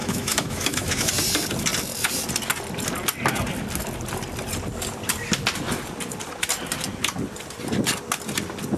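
A freshly landed brown trout flopping on a boat's fiberglass deck, its body slapping the deck again and again at an irregular pace. The boat's engine runs steadily underneath.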